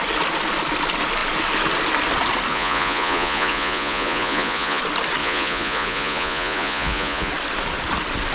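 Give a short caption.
A small woodland stream running over rocks, giving a steady rushing, trickling sound.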